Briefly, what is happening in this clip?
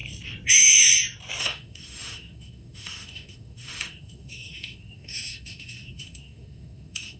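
Handheld plastic sunflower-seed tool working seeds over an open palm: scattered small clicks and crackles of seeds and husks.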